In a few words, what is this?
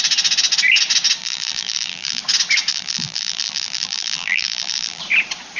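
bird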